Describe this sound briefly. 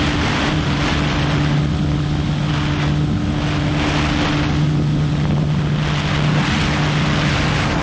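Bajaj Pulsar NS200's single-cylinder engine held at high revs near top speed, a steady note under heavy wind noise on the microphone.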